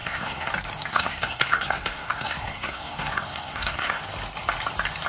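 Eggplants par-frying in hot oil in a kadai: a steady sizzle with many small, irregular crackles and pops.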